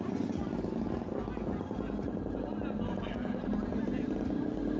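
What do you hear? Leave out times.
Background voices with a motorcycle engine running in a fast, even pulse.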